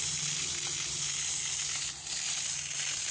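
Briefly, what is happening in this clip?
A paint booth's steady ventilation hum under the hiss of a gravity-feed spray gun laying down paint.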